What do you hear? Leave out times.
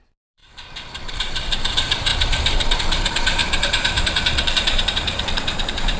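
A small gas-fired live-steam garden-railway locomotive running, its exhaust chuffing in a rapid, even beat.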